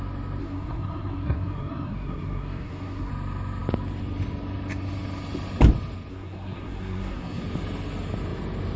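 Steady low hum of a car engine idling, with a single loud thump about five and a half seconds in.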